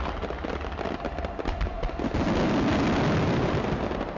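Fireworks barrage with many shells bursting in rapid succession, loud throughout. The pops crowd together about two and a half seconds in into one continuous rush of bursts and crackle, then ease toward the end.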